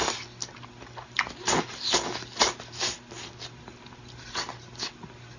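Close-up eating sounds of instant noodles: a loud slurp right at the start, then a quick run of shorter slurps and wet chewing, easing off into softer mouth clicks and smacks in the last couple of seconds.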